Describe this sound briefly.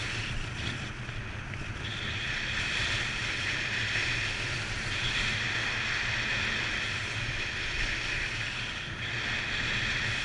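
Steady hiss of sliding over snow on a downhill run, with low wind rumble on the microphone.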